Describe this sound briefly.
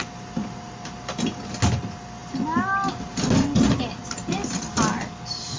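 Irregular knocks, clicks and clatter of hand tools and plastic wagon parts being handled during assembly.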